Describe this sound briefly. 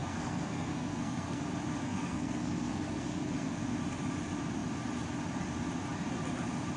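Fire engine's diesel engine running steadily, a constant low rumble with a faint steady high whine over it.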